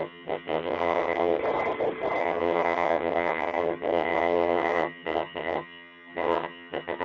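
Kamov Ka-26 helicopter in flight, heard from inside the cockpit: the loud, steady drone of its twin radial piston engines and coaxial rotors, with a constant thin whine above it.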